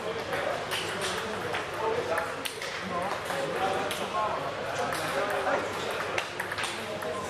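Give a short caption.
Table tennis balls clicking off bats and tables in rallies, the hits coming from several tables at once, over a steady murmur of voices.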